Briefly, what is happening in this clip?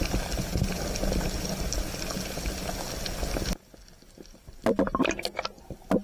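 Water sloshing and gurgling around a speargun-mounted camera as a spearfisher swims and dives, with scattered knocks and clicks.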